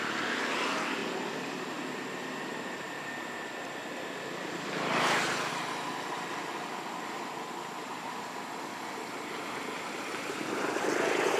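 Steady outdoor background noise that swells three times, briefly and loudest about halfway through.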